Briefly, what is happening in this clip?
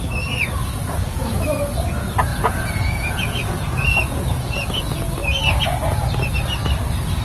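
Chickens clucking, with many short high chirps repeating throughout and an occasional louder call.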